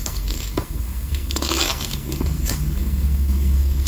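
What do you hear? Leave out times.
Glossy paper pages of a toy catalogue being handled and turned, with scattered rustles, crinkles and small clicks over a steady low hum.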